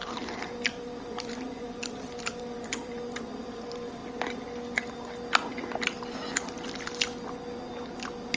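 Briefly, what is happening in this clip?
Close-miked chewing and wet mouth sounds of someone eating creamy pasta, with many small scattered smacks and clicks over a faint steady hum.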